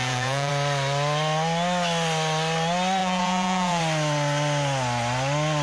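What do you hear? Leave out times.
Husqvarna 445 two-stroke chainsaw cutting through a bundle of firewood branches: the engine revs to full throttle, its pitch dipping and recovering as the chain loads up in the wood.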